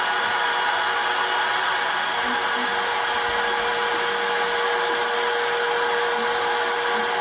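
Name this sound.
router spindle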